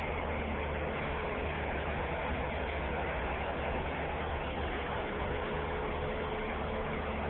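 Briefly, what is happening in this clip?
Fendt tractor's diesel engine running steadily while it pulls a Krone 1400 rotary hay rake through cut grass. The drone holds an even level.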